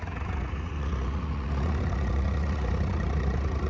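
Heavy diesel engine running, growing louder over the first second and then holding a steady low drone.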